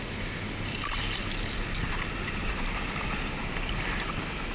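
Low rumbling wind noise on the microphone with water sloshing in the shallows, and a sharp knock about a second in followed by a lighter click.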